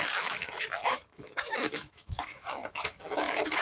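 Latex modelling balloons squeaking and rubbing against each other as they are twisted and locked together, in irregular bursts with short gaps.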